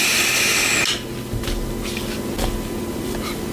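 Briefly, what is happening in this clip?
A draw on a mechanical bottom-feeder box mod.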